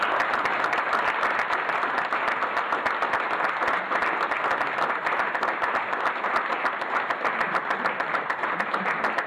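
Loud, sustained applause: many people clapping together, a dense, even patter of hand claps.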